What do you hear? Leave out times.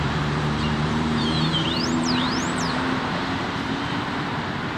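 Steady road traffic noise from a busy street.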